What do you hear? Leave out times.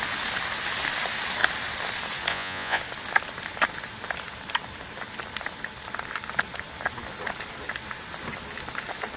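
Outdoor ambience.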